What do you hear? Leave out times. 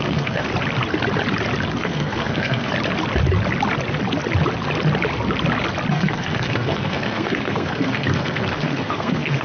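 Steady running water, like a flowing stream, with a fine crackle of trickling and splashing and no breaks.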